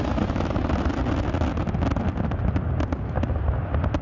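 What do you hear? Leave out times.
Dense fireworks barrage: a continuous rumble of many overlapping shell bursts.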